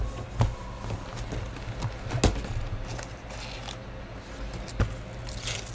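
A cardboard trading-card hobby box being handled and opened, with several knocks as it is set down and pulled at. Near the end the foil card packs crinkle as they are lifted out, over a low steady hum.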